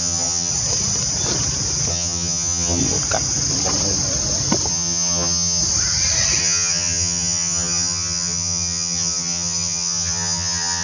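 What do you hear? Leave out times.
Steady high-pitched insect chorus, droning without a break and swelling slightly now and then.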